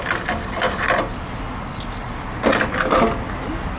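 Coins clinking in the tray of a coin-changer machine as they are handled, in two runs of clinks: one over the first second and another about two and a half seconds in.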